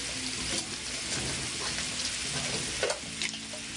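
Crabs sizzling in hot oil and blended seasonings in a large pot, a steady hiss broken by a few sharp knocks as more crabs go in.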